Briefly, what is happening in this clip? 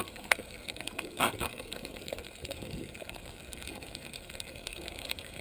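Underwater reef ambience picked up by a submerged camera: an even watery hiss dotted with small clicks and crackles.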